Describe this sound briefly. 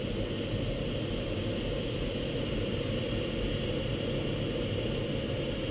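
Steady rush of air around a Mini Nimbus sailplane's canopy and fuselage, heard from inside the cockpit in gliding flight.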